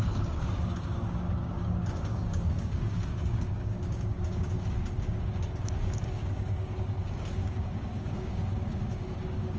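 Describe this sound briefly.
Bus engine and tyre-on-road noise heard from inside the cabin while driving, a steady low hum.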